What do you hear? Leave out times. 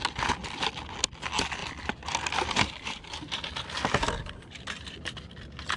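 Plastic fishing-lure packaging crinkling and crackling as it is cut open and handled, with many sharp clicks, in two busy stretches.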